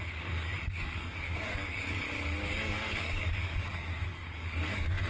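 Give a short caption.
Dirt bike engine revving up and down as the throttle is opened and closed.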